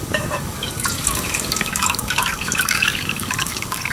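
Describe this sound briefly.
Water poured in a thin stream into a small titanium cooking pot, trickling and dripping irregularly as it is measured to about 1.5 cups.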